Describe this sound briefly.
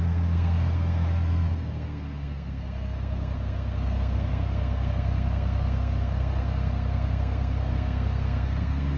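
John Deere 3130 tractor's diesel engine running steadily while the tractor is driven, heard from the open, cabless driver's seat.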